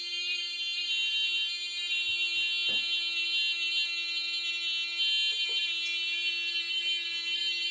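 One long vocal note held at a steady pitch, with a harsh buzzy tone, coming from a television's speakers. There is a brief knock about three seconds in.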